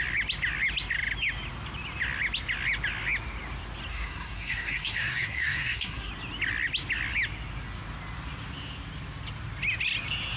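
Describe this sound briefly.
Small birds chirping and singing in repeated short notes.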